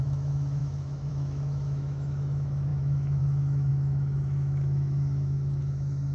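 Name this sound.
car engine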